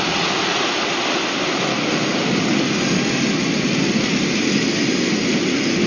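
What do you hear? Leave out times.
Steady hum of a stadium crowd.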